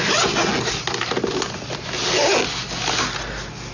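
A zipper being pulled open in a few strokes, on the carrying case of a DJI Mavic Mini drone bundle.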